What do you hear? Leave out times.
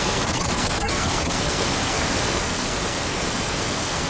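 Steady hiss of television static, an even noise spread across all pitches.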